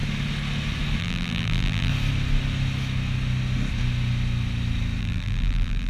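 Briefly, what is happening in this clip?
Motorcycle engine running at steady cruising revs with wind rushing over the onboard microphone.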